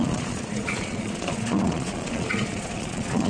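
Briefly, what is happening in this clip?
Horizontal flow-wrap (pillow) packing machine running at about 40 packs a minute.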